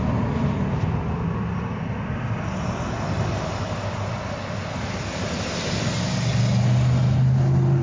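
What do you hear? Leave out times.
Road traffic.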